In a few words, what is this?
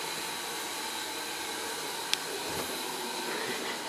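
hiss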